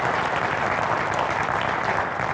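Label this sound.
applause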